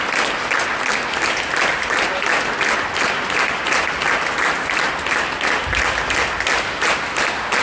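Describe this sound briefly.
Audience applauding in unison.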